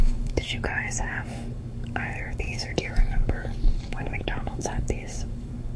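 A woman whispering softly close to the microphone, with light clicks and taps from small plastic doll figures being handled.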